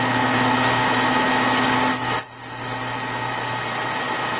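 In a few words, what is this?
lathe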